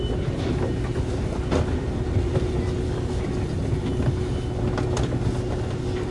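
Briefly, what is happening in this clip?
Interior sound of a Hankyu 7000 series field-chopper-controlled train car with the air conditioning off.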